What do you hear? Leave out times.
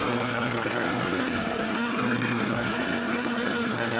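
Propeller aircraft engine droning steadily.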